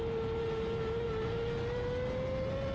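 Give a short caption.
Micro sprint car's 600cc motorcycle engine running hard on board during dirt-track laps. The engine pitch climbs slowly down each straight.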